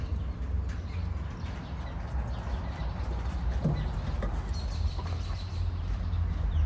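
Outdoor ambience: a steady low rumble with a faint bird chirp, and a single sharp knock about three and a half seconds in.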